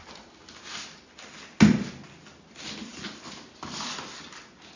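Soft rustling and tapping of a foam puzzle piece being handled and pressed into its slot in a foam alphabet floor mat, with one sharp thump a little under two seconds in.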